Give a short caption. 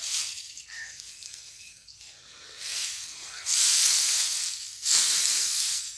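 Dry rice-straw mulch rustling and crackling in several bursts as it is moved by hand.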